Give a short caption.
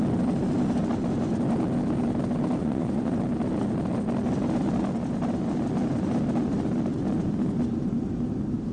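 Boeing 737-200's Pratt & Whitney JT8D jet engines and landing roll, heard from inside the cabin.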